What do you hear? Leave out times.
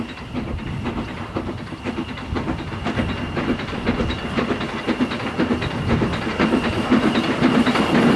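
Hunslet Austerity 0-6-0 saddle tank steam locomotive hauling a passenger train past, growing louder as it approaches.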